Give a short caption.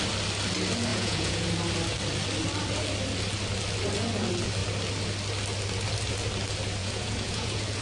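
Sago, potato and peanut khichdi sizzling in a steel kadhai over a gas flame: a steady frying hiss.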